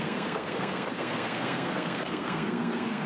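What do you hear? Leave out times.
Outboard boat engines running at speed through rough inlet water, over the rush of waves and spray, with wind on the microphone.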